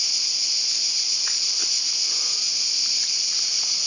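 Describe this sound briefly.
A dense, steady, high-pitched chorus of cicadas.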